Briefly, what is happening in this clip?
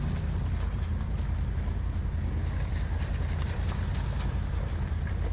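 ATV engine running at trail speed, revving up several times.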